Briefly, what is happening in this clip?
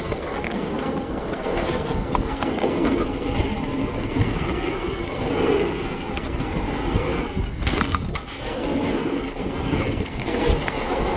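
Mountain bike riding down a dirt trail: tyres rolling and skidding on the ground, with the bike rattling and knocking over bumps and roots, and wind buffeting the microphone.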